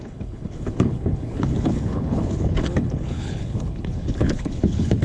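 Wind buffeting the microphone: a heavy, rough low rumble with a few scattered knocks.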